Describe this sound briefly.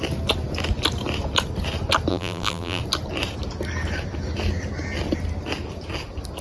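A person chewing mouthfuls of rice and vegetable curry eaten by hand, close to the microphone: steady chewing with many small mouth clicks, a few of them louder.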